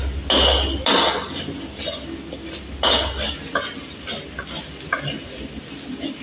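Metal spatula scraping and knocking against a black metal wok during stir-frying. Three loud ringing clanks come in the first few seconds, then lighter scrapes and taps.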